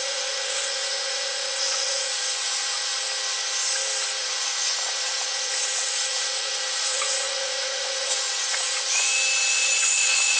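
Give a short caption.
Hot air gun running steadily: a motor hum with a few steady tones over the hiss of blown air.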